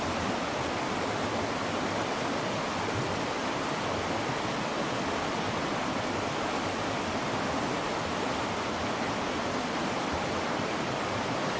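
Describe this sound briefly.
Floodwater rushing down a street in a downpour: a loud, steady rush of water.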